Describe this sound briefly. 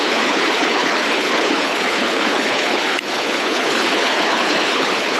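Mountain stream water rushing steadily.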